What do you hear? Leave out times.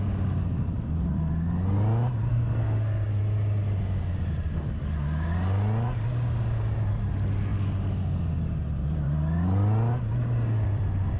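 Honda CB650R's inline-four engine accelerating and easing off over and over.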